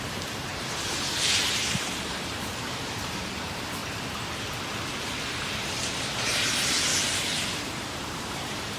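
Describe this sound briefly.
Steady rain falling, an even hiss.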